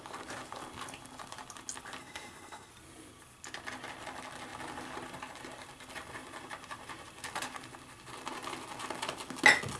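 Shaving brush whipping soft shaving soap into lather in a pottery bowl: a fast, even wet swishing and clicking, with a short pause about two and a half seconds in and one sharp knock near the end.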